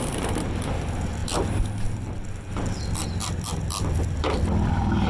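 Red plastic liner being peeled off 3M double-sided foam tape on a plastic fender flare: scattered crackles and sharp clicks, most in the middle seconds, over a steady low rumble.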